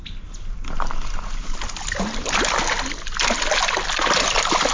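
Water splashing and sloshing at the surface, starting about a second in and getting busier, with many short sharp splashes: a hooked trout thrashing as it is played.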